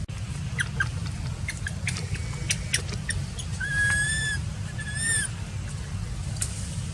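Short, high-pitched animal calls: a rising call near the start and two level, whistle-like calls about four and five and a half seconds in, with brief chirps between them, over a steady low rumble.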